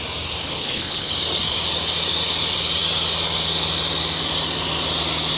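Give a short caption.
Compressed-air spray gun with a cup, fed by an air hose, hissing as it sprays finish onto carved wood.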